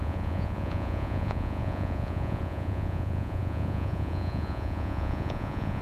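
Steady low rumble of a car's engine and road noise heard from inside the cabin while driving, with a few faint clicks.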